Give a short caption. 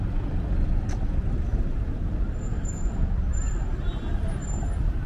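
Street ambience of steady traffic, cars driving past on a cobbled street, with indistinct voices of passers-by.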